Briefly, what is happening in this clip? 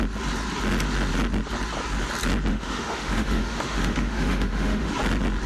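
Wind rushing and buffeting over a bike-mounted camera's microphone.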